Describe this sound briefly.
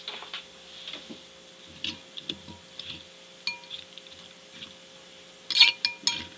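Metal fork clinking and scraping irregularly against a glass bowl while stirring sliced potatoes in evaporated milk, with a faint steady hum underneath.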